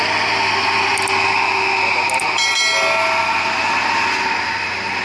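Heavy trucks' engines running steadily with a low hum and road noise. A short, ringing metallic clink comes about two and a half seconds in.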